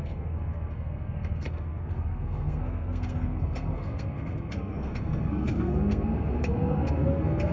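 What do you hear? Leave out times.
Fendt 826 Vario tractor heard from inside the cab: the six-cylinder diesel runs with a steady low rumble while the stepless Vario driveline whines, the whine rising smoothly in pitch as the tractor gathers speed.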